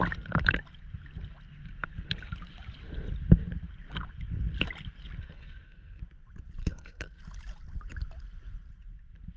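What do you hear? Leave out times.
Small sea waves sloshing and splashing against a camera held at the water's surface.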